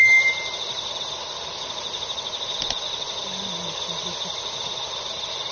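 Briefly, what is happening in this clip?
Evening insect chorus: a steady, unbroken high trill.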